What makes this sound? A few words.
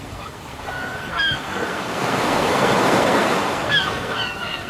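sea waves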